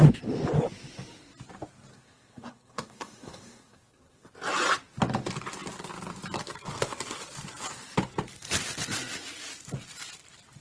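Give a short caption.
Plastic shrink wrap being torn and crinkled off a sealed trading-card hobby box, with cardboard and foil packs being handled as the box is opened.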